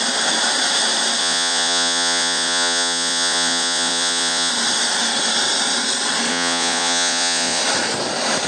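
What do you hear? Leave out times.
Small turbine engine of an RC model F-16 jet running steadily on the ground, a loud even rush with a thin high whine.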